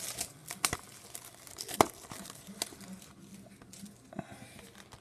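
Plastic shrink wrap on a trading-card hobby box crinkling and crackling as the box is handled, in scattered sharp crackles. The sharpest is about two seconds in, and they thin out toward the end.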